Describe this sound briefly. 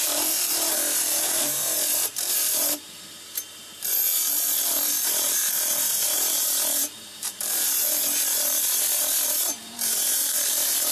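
Turning tool cutting the face of a large spinning plane-wood bowl blank on a lathe: a loud scraping hiss in long passes, broken by short gaps where the tool lifts off the wood.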